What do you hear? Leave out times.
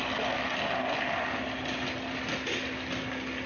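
Motorized toy Thomas engine (a TrackMaster-style Real Steam Thomas) running along plastic track, with a steady motor hum and the rattle of its wheels on the track.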